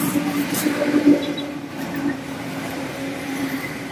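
A steady engine hum, with plastic bags crackling and rustling as fruit is bagged, loudest in the first second or so.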